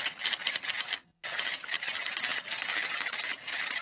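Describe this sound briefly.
Typing: a fast, uneven run of key clicks.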